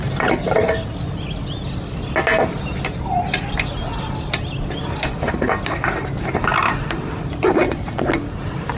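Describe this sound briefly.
A scattered series of sharp clicks and knocks, hand handling noise from a black rubber knob on a motorcycle's fuel tank.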